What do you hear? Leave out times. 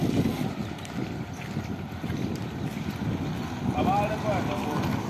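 Small motorcycle engine running close by on a street, over a steady rumble of street noise, with voices.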